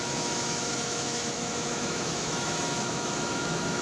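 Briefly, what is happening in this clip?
Cotton seed and poultry feed grinder mill running steadily under load: a loud, even noise with constant whining tones.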